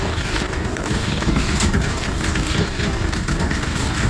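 Steady low rumble and water noise of a small fishing boat at sea, with a few light clicks about a second and two seconds in.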